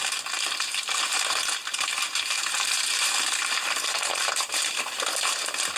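Clear plastic packaging bag crinkling and rustling as it is opened and handled, with many small clicks and taps mixed in.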